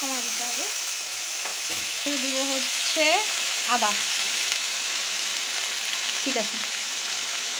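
Sliced onions and green chillies sizzling steadily in hot oil in a wok, stirred with a plastic spatula.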